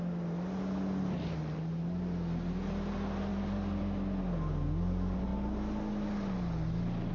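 Yamaha GP1800R SVHO jet ski's supercharged engine running at speed, its pitch dipping briefly a few times, over rushing water and wind.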